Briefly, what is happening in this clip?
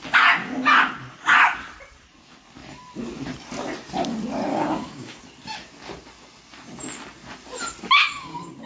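Small dogs barking during play.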